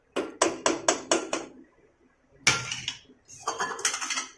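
Steel ladle knocking and scraping against a terracotta clay cooking pot while stirring a watery greens-and-dal mixture: a quick run of about six clinks, a single sharp knock around the middle, then another cluster of clinks near the end.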